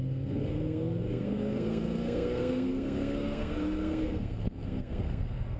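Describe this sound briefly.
The 4.6 L V8 of a 2009 Mercury Grand Marquis, breathing through Stainless Works catted long-tube headers and a chambered cat-back exhaust, heard from inside the cabin.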